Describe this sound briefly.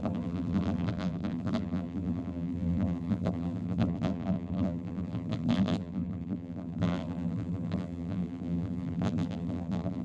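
Hidromek backhoe loader's diesel engine running steadily under digging load, with frequent short knocks and clanks from the backhoe arm and bucket working through dirt and stones.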